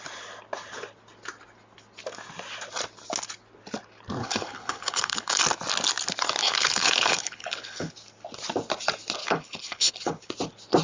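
Foil booster pack of trading cards torn open and its wrapper crinkling, loudest about five and a half to seven and a half seconds in, followed by short clicks and flicks of cards being thumbed through.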